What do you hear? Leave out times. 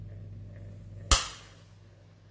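Small neodymium ball magnets clicking as they snap onto one another and onto a block of cube magnets.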